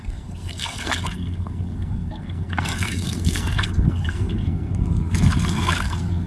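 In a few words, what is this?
water splashing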